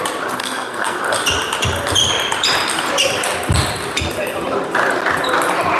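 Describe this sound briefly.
Table tennis ball clicking off rackets and the table in rallies, with many more ball clicks from neighbouring tables and a murmur of indistinct voices in a large sports hall.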